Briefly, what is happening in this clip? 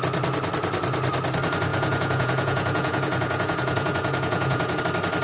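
CNY E900 computerized embroidery machine stitching a design, with its new motor fitted: fast, even needle strokes over a motor whine that steps up and down in pitch several times.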